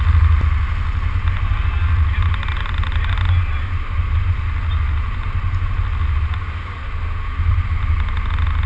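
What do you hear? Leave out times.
Steady din of an indoor go-kart hall with karts in the pits.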